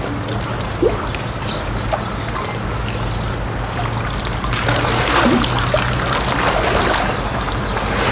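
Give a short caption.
Pool water sloshing and splashing as polar bears swim.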